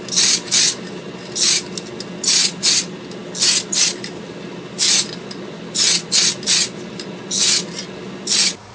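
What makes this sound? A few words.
spray can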